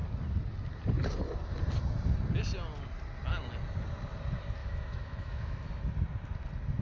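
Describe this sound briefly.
Wind buffeting the microphone: a loud low rumble that swells and eases throughout.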